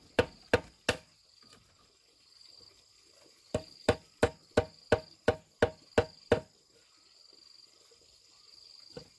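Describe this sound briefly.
Bamboo being chopped with a blade.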